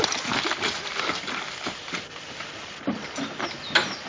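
Hurried footsteps with irregular knocks and rattles of gear as soldiers run and clamber aboard an open military jeep; the knocking is busiest in the first two seconds, then sparser.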